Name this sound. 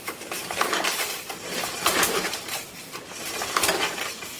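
lawnmower pull-starter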